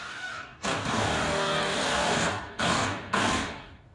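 Cordless impact driver hammering a screw into timber: one long burst of about two seconds, then two short bursts.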